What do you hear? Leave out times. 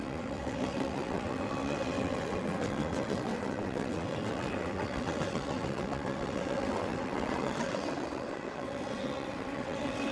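Double-stack intermodal freight train's well cars rolling past close by: a continuous rumble and rattle of steel wheels on the rails, with a steady pitched hum running through it.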